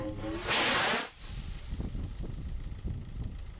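Firework fired from a homemade drain-pipe launcher: a loud rushing blast lasting about half a second as the charge leaves the tube, then, about three seconds later, a single sharp bang as it bursts into sparks.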